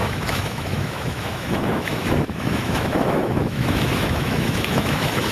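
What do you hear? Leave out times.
Wind buffeting the microphone and water rushing and splashing along the hull of a small inflatable sailboat under way, a loud, steady rush throughout.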